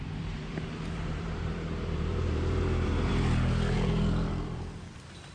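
A motor vehicle passing by on the wet road. Its engine and tyre noise grow louder to a peak about three and a half seconds in, the pitch drops as it goes past, and then it fades.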